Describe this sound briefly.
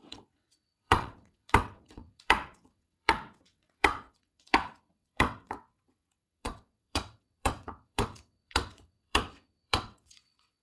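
Bowl adze chopping into a black walnut bowl blank.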